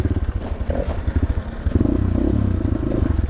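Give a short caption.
250cc single-cylinder four-stroke engine of a GPX Moto FSE 250 dirt bike under way on a trail, its pitch rising and falling as the throttle is opened and eased off.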